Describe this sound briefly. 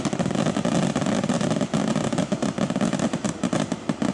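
Aerial fireworks finale: many shells bursting in rapid succession, a dense unbroken barrage of bangs and crackling.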